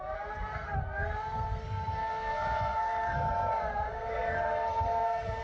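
CT273 steam locomotive's whistle blowing one long, loud blast, a chord of several tones that dips slightly in pitch twice, over a low rumble.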